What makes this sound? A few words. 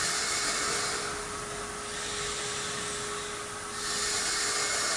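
breathing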